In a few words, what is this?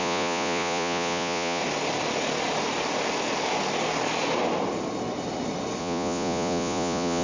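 grain unloading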